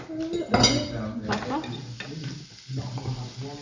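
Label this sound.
pepper mill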